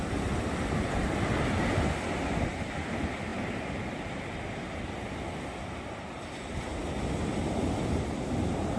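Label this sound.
ocean waves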